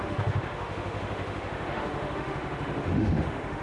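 Assassin 400 motorcycle engine idling with an even low pulse while the bike waits with rider and passenger aboard, with a short louder low surge about three seconds in.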